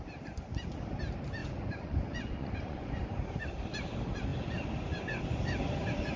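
Birds calling: short calls repeated two or three times a second, each dipping slightly in pitch. Under them a low rumble slowly grows louder as a train approaches.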